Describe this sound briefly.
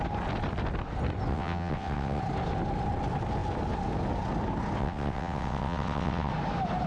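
Onboard sound of a four-stroke rental racing kart's engine running at speed.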